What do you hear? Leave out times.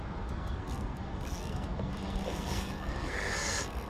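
Ultralight spinning reel ratcheting during the fight with a hooked barbel, over a steady low rumble.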